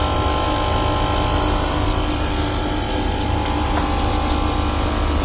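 Steady hum of a hydroponic Dutch-bucket system's water pump, with water running through the system.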